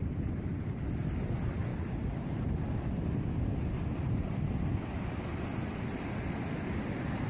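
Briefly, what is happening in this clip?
Ocean surf washing up a sandy beach, a steady rush of waves with wind buffeting the microphone.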